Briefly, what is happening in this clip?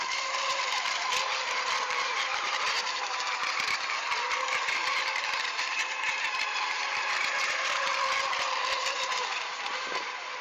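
Electric FSR-E racing model boats running at speed: a continuous high motor-and-propeller whine from several boats at once, its pitch wavering slightly as they race.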